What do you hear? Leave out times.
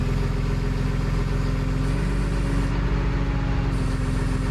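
Tow truck's engine running steadily, with a constant hum.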